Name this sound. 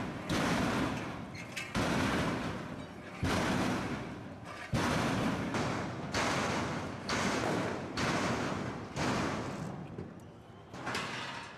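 metal barrier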